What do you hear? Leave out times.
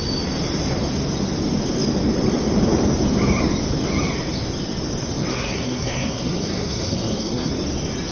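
Insects trilling steadily and high, with a few short bird chirps.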